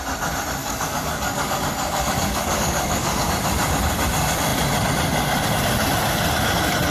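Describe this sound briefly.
Ol49 steam locomotive pulling away with a passenger train, its working exhaust and hissing steam growing steadily louder as it approaches and passes close by.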